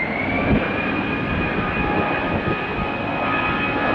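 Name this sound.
jet engine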